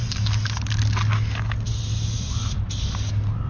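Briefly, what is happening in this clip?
Aerosol spray paint can hissing in repeated bursts with short breaks between them, over a steady low hum.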